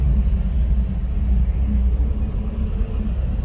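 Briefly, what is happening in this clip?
Diesel engine and road noise of a Mitsubishi Canter minibus heard from inside its cab while driving: a steady low rumble.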